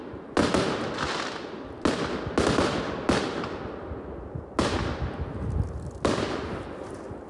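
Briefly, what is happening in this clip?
Professional aerial fireworks display bursting in rapid succession.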